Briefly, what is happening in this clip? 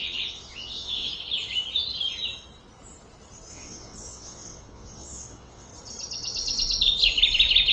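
Repeated high, fast-pulsed trilling calls.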